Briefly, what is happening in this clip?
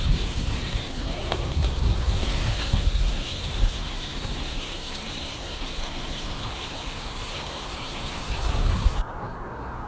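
Ribeye steak and butter sizzling on a hot cast-iron griddle.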